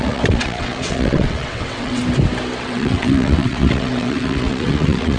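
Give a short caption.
A steady fan-like hum with low rumbling and irregular soft thumps.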